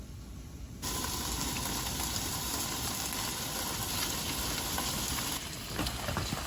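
Food sizzling in an aluminium mess tin over a small gas canister stove. It gets louder about a second in. Near the end it gives way to rain pattering and dripping on a wooden deck.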